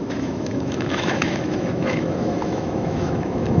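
Steady outdoor background of distant traffic rumble with light wind on the microphone.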